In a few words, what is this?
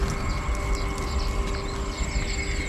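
bird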